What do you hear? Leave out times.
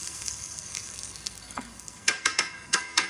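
Butter sizzling in a hot frying pan as a steady hiss.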